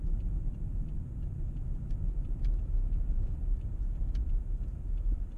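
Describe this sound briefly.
A car driving along a road: a steady low rumble of engine and tyre noise.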